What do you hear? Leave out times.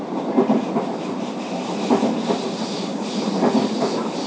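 Running sound inside the motor car of a JR Kyushu 305 series electric train: a steady rumble from the wheels and traction equipment, with repeated clicks of the wheels over rail joints.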